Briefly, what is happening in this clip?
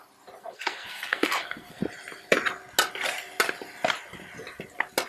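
A metal spoon clinking and scraping against a wok while a chicken and vegetable stir-fry is tossed, with many sharp clanks.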